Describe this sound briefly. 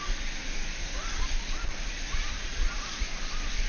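Japanese macaques cooing.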